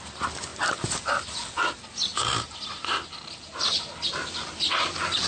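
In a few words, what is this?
dog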